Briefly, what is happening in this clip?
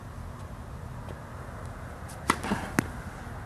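Tennis serves: sharp knocks of ball on racket and hard court, in two groups of three or four.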